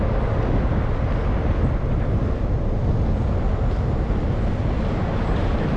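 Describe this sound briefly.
Car driving along: a steady low rumble of engine and tyre noise.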